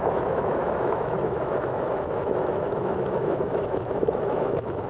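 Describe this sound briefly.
Steady rushing noise of a moving bicycle: wind on the microphone and tyres rolling on asphalt, holding an even level throughout.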